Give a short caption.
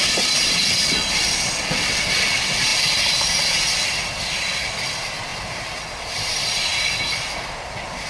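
Freight train passing.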